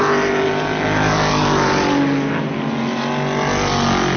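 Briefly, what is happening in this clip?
Race car engines at speed, cars passing with their pitch rising and falling.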